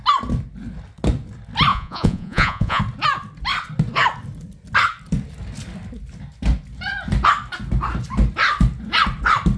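Small dog barking in a rapid string of sharp barks at a stick vacuum cleaner, with a short lull around the middle.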